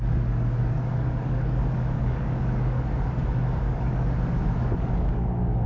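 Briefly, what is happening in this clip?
Hummer H1 driving along with its engine running as a steady low drone under road and wind noise, heard from the open-top cab.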